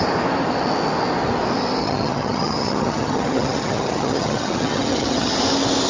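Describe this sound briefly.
Outdoor ambience with a faint, steady distant engine drone that slowly grows louder, over a soft hiss.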